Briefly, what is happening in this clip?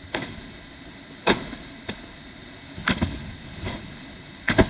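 Single clicks of a computer mouse, about a dozen at irregular spacing, each sharp and brief.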